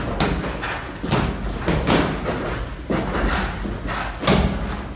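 Boxing gloves thudding and slapping during sparring: about half a dozen irregular hits, the sharpest about four and a half seconds in.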